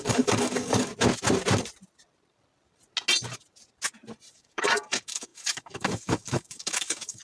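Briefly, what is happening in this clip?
A metal bar knocking and prying at a termite-eaten plywood cabinet, boards clattering as they are broken loose.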